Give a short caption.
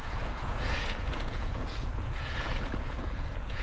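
Mountain bike ridden at speed: wind buffeting the camera microphone as a steady low rumble.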